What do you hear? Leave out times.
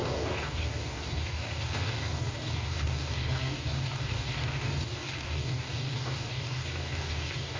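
Breaded chicken tenders deep-frying in hot oil in a steel kadai, a steady bubbling sizzle.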